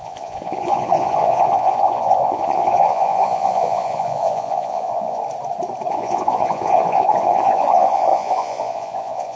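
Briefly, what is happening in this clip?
Underwater sound of a scuba diver breathing through a regulator.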